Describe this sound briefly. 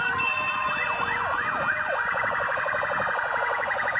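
Several police vehicle sirens sounding together.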